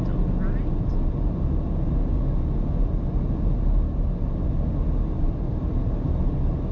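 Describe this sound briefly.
Steady low rumble of a car driving along a road, tyre and engine noise with no change in speed.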